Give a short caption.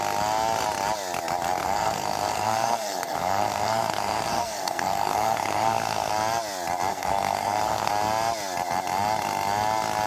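Stihl 070 two-stroke chainsaw running at full throttle, ripping lengthwise along a log. The engine pitch wavers under the load of the cut.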